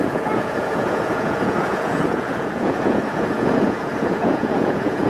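Engine and road noise of a moving bus, a steady rumble and rush heard from a window beside the passenger seats.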